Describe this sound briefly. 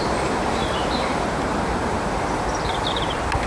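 Class 66 diesel locomotive approaching from a distance.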